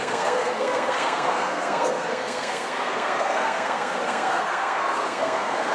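Dogs barking among the steady chatter of a large crowd in a busy show hall, both continuing without a break.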